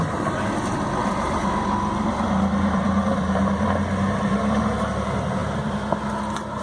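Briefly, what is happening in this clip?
Land Rover Discovery engine running steadily at low revs as it crawls slowly through a rut on a dirt track.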